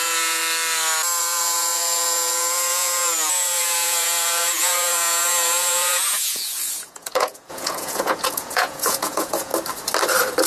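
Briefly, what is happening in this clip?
Electric jigsaw cutting a wooden board.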